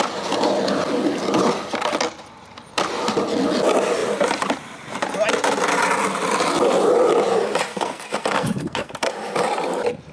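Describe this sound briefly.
Skateboard wheels rolling on smooth concrete, with repeated sharp clacks of the board's deck and wheels hitting the ground during flip-trick attempts.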